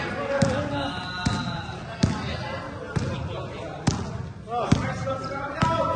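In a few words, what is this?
basketball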